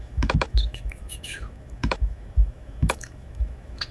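Computer mouse and keyboard clicks: a quick run of clicks about half a second in, then single clicks near two and three seconds, with faint softer sounds between them.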